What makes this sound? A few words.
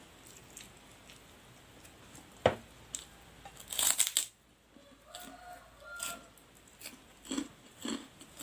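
spoon and plate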